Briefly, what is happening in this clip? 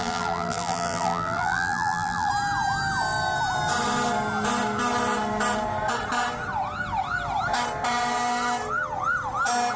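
Fire engine sirens.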